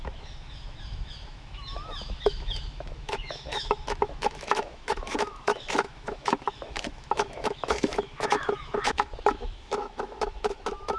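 Knives chopping green chillies on a round wooden chopping board: quick sharp knocks, several a second, starting about three seconds in, with the board ringing at each stroke.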